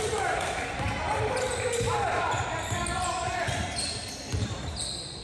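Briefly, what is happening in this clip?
Basketball bouncing on a hardwood gym floor during play, amid voices calling out, echoing in a large hall.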